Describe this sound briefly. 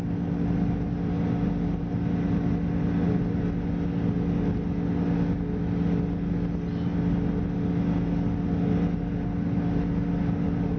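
Diesel railcar's engine running steadily as the train pulls away, heard from inside the train.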